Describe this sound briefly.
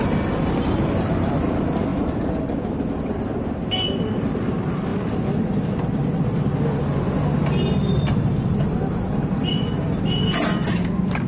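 Busy street-market ambience: a steady mix of traffic noise and background voices.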